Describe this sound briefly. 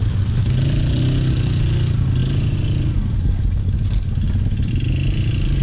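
ATV engine running, its pitch rising and falling as the throttle changes.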